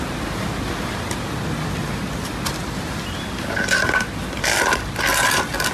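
Metal feeding plates clattering and scraping on a concrete floor in three loud bursts about three and a half to five and a half seconds in, with a short metallic ring in each.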